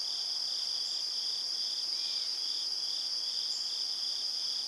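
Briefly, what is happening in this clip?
Insects singing in a steady chorus: one unbroken high trill.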